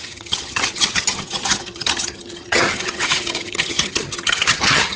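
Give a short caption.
Foil trading card pack wrappers and plastic wrap crinkling and tearing in irregular clusters as packs of baseball cards are opened by hand.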